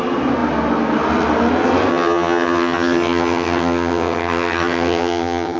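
A pack of racing superbikes accelerating hard up the straight and passing close by. Many engines run at high revs with overlapping pitches that rise and fall through the gear changes. The sound is loudest about two to three seconds in, and one bike passes very close near the end.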